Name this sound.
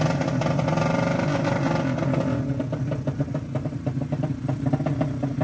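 motorcycle engine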